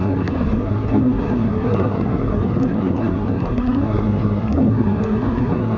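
Steady road noise of a car driving at highway speed, heard from inside the cabin: an even rush of tyre and wind noise with a steady hum beneath it.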